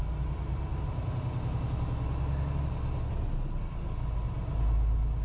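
Semi-truck's diesel engine running at low speed, heard from inside the cab as a steady low rumble that swells a little about four and a half seconds in.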